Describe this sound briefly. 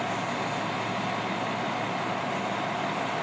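Detroit Diesel Series 60 EGR diesel engine of an MCI D4500 coach idling steadily while the bus stands at a stop, a constant engine noise with a faint steady whine in it.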